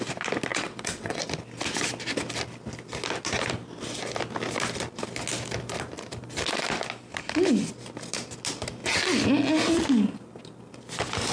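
Snack pouch crinkling and rustling as it is handled and reached into, in irregular crackles, with a couple of short murmurs of voice.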